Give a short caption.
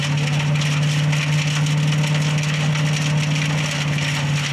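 Rico RI6060 wood chipper with a 6.5 hp engine running steadily under load as branches are fed in, the engine's even drone overlaid by continual crackling and crunching of wood being chipped.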